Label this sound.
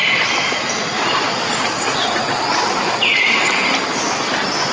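animal call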